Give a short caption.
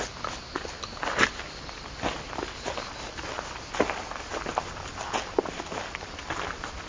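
Footsteps of one person walking at an even pace over stony, grassy ground.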